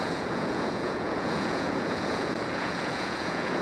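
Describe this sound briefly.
Small motorboat running across open water: wind buffeting the microphone and water rushing past the hull, over the Johnson 90 hp outboard motor.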